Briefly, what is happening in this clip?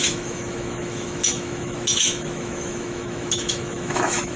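Measuring spoon clinking and tapping against the sugar container and bowl while sugar is scooped out: uneven light clicks.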